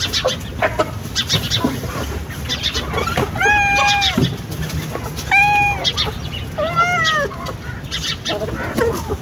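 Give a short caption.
Domestic cat meowing.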